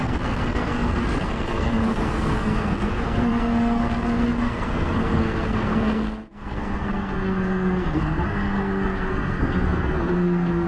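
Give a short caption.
Yamaha R6 inline-four engine running through an Akrapovic full exhaust at highway speed, over a steady rush of wind.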